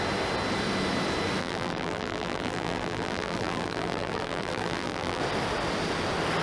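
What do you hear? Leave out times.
Electric motor and 12x8 propeller of a radio-controlled flying wing in flight, heard close up from the airframe: a steady loud drone of the propeller with a faint high whine that shifts slightly as the throttle changes, over air rushing past.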